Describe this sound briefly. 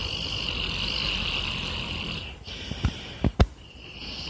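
A sleeping dog snoring: two long, high-pitched snores.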